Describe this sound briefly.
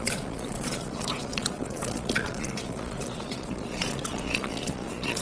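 Close-up mouth sounds of two people eating rice and mashed potato by hand: soft chewing and lip smacks, with fingers squishing food on the plates. Many small scattered clicks over a faint steady hum.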